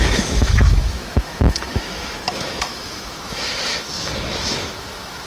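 A few footsteps and scuffs on gravel, with two dull thumps early on and several sharp clicks after them, then a quieter stretch.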